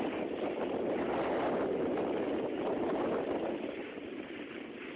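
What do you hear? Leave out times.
Loud rushing noise of skiing downhill with the camera: wind buffeting the microphone and skis sliding over the snow.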